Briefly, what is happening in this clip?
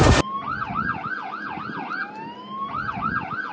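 Police siren yelping in fast, repeating rising sweeps.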